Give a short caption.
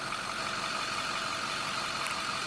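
A 2008 Ford service truck's engine idling steadily.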